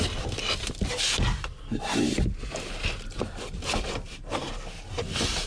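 Hands working a speedometer cable through behind the dashboard: irregular knocks, clicks and rustles of cable and plastic trim, with a sharp knock about a second in and another about a second later.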